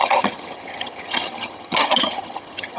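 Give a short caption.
Irregular crinkly rustling and sharp clicks from something being handled.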